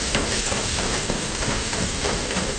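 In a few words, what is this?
sizzling food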